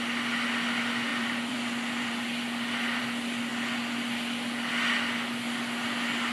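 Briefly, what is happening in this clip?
Hot-air rework station blowing hot air onto a PS5 motherboard's HDMI port to melt its solder for removal: a steady hiss of air over a constant low hum.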